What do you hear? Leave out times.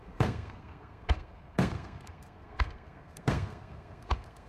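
Aerial firework shells bursting overhead in quick succession.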